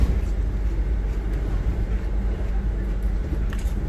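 Steady low rumble of a train running, heard inside the passenger carriage.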